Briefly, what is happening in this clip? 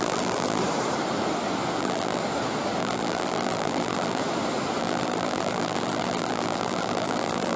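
Steady rush of water pouring over the rock ledges of a tiered waterfall and its stream cascades.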